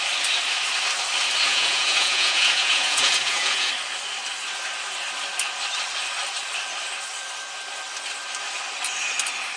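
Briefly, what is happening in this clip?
Metro train running.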